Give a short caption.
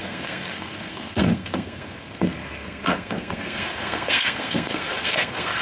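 Scattered light knocks, taps and rustles from handling a clear plexiglass sneeze guard, with a few sharper clicks among them.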